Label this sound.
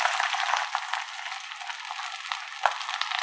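frying oil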